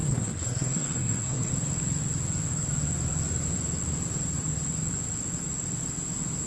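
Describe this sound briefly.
Steady high-pitched drone of insects, unbroken throughout, over a low steady rumble.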